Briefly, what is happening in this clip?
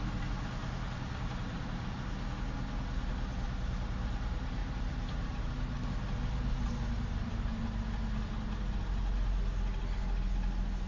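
Diesel engine of a Jelcz 043 bus running while the bus drives, heard from inside the cabin.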